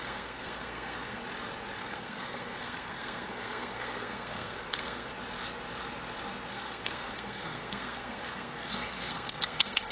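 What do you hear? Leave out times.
A steady faint hiss.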